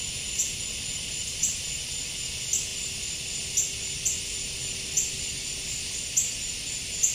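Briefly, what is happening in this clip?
Outdoor insect chorus: a steady high-pitched trilling hiss from many insects.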